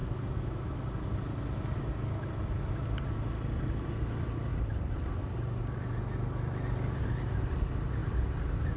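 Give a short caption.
TVS Raider 125 motorcycle's single-cylinder engine running steadily while riding, with road and wind noise.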